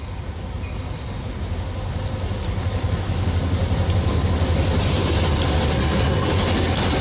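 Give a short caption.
Freight train with several diesel locomotives approaching and passing close by.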